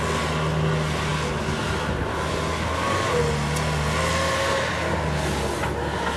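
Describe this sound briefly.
Bobcat S220 skid-steer loader's diesel engine running as the machine drives over gravel.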